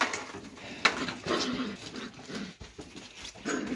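Shetland sheepdog puppies playing, with short yips and growls mixed with scuffling, and a couple of sharp knocks near the start and about a second in.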